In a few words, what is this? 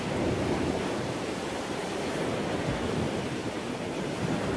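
sea waves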